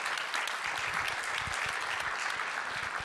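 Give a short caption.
Small audience applauding, many hands clapping together.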